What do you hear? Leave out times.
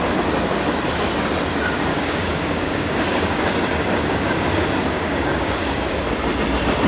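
Freight train of tank cars, hopper cars and boxcars rolling past close by, a steady dense rumble of wheels on rails.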